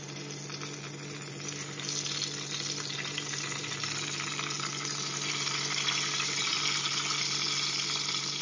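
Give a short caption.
Boiled pig ears and face frying in hot oil in a pot: a steady sizzle that grows louder.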